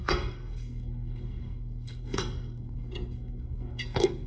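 Cones of piloncillo knocking against the bottom of a stainless steel pot of water as they are dropped in by hand: three knocks, the loudest just after the start, the others in the middle and near the end, over a steady low hum.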